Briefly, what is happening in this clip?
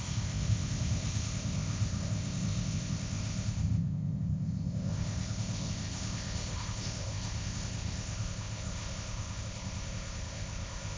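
A steady low hum, as of a motor running, under an even hiss.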